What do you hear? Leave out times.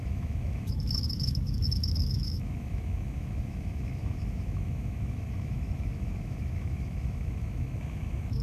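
Wind rumbling on the phone microphone, with insects chirring steadily in the background.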